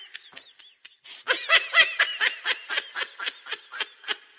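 Human laughter: a fast run of high, repeated "ha" bursts that starts about one and a half seconds in and tails off near the end, after a quieter trailing laugh at the start.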